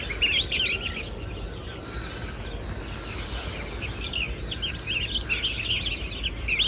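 Small birds chirping faintly: many quick, high chirps throughout, over a low steady rumble.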